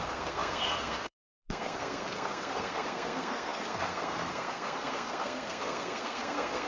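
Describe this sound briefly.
Steady rain falling on wet gravel and puddles.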